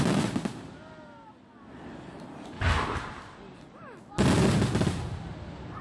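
Fireworks shells exploding overhead: three loud bangs, the first right at the start, the next about two and a half seconds in and the last about four seconds in, each dying away within about a second.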